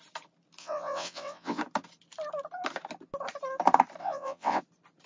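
Plastic makeup palettes clicking and clattering as they are handled and stacked in a drawer. Several short sounds that bend in pitch come among the clicks.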